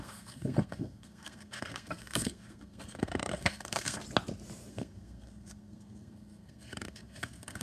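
Paper pages of a large picture book being opened and turned by hand: irregular rustling and flapping brushes of paper, busiest in the first half, with a few more near the end.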